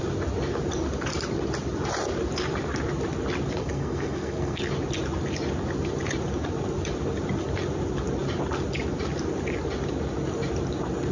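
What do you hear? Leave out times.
Close-miked eating: chewing goat meat, offal and curried rice eaten by hand.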